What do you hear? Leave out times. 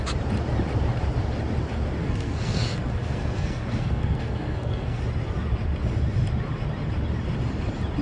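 Wind buffeting the microphone over a steady low rumble aboard a small boat at sea, with a couple of faint knocks.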